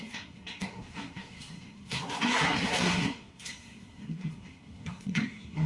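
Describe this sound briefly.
Small kitchen appliances being handled and wiped on a wooden shelf: scattered knocks and clatter.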